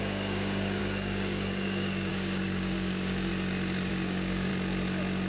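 CFMoto ATV's single-cylinder engine running at a steady, unchanging pitch with the quad bogged in deep mud; the note changes abruptly near the end.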